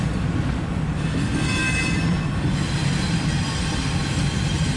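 Double-stack intermodal freight train's cars rolling steadily past, a continuous low rumble of wheels on rail heard through the car's closed windshield, with a brief faint high squeal about two seconds in.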